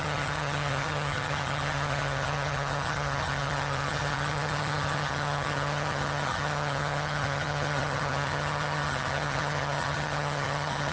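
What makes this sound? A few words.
boom lift engine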